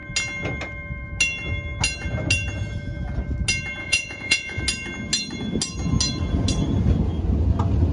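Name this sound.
streetcar gong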